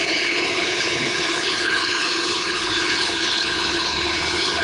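Steady rushing hiss of liquid nitrogen flowing through a frost-coated filling hose into a storage dewar and boiling off as vapour, with a steady hum under it.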